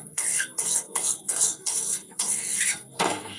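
Metal spoon clinking and scraping against a metal kadai and a steel bowl as the finished curry is spooned out of the pan: a quick run of clinks, with a longer scrape a little over three seconds in.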